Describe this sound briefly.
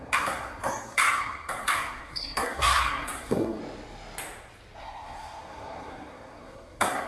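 Table tennis rallies: the ball clicking off the paddles and the table top in quick runs of alternating hits. There are short pauses between points.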